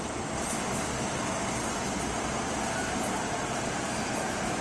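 First-generation MTR M-Train electric multiple unit running through an underground station behind the platform screen doors. Its wheel and rail noise goes on steadily throughout.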